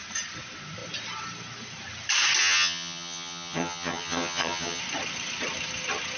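2007 Suzuki SX4's 2.0-litre four-cylinder engine running at idle as a faint low hum, with one brief loud rushing noise about two seconds in. Footsteps on a concrete floor give a run of light knocks in the second half.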